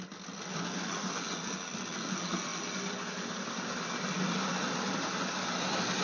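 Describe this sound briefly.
Hornby Dublo 'Duchess of Atholl' OO-gauge model locomotive running on the track.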